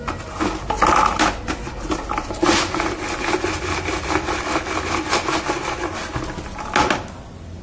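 A rod worked in a plastic bucket of ground, acid-soaked phone circuit boards: rapid clicking and scraping, with sharp knocks about half a second in and a loud one near the end.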